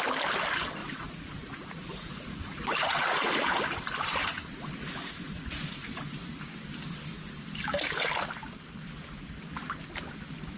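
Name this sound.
rustling leaves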